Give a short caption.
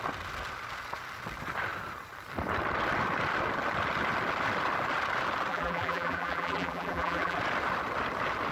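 Motorcycle engine running on the move, with wind buffeting the microphone.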